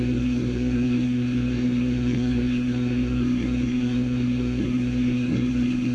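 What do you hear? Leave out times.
Single-engine propeller plane's engine and propeller running steadily in flight, heard inside the cockpit as a constant drone with a strong low hum.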